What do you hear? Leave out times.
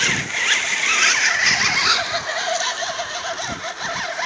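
Electric motor and gear whine of a radio-controlled scale crawler inching down a dirt slope. The pitch wavers up and down as the throttle is worked.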